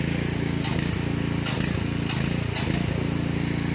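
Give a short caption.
Lure coursing machine's motor running steadily, pulling the lure line across the field, with scattered clicks over it.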